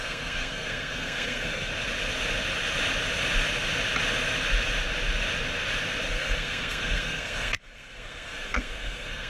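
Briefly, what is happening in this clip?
Wind rushing over a helmet camera's microphone and tyres rolling on a dirt trail as a full-suspension downhill mountain bike descends at speed.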